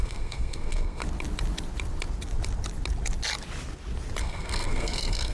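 Chum scoop tapping and scraping on a concrete breakwater as sardine chum is scooped up and thrown, a quick run of sharp taps with a longer scraping rustle about four and a half seconds in, over a steady low rumble.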